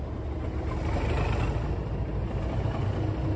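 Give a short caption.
Diesel locomotive passing close by hauling coaches.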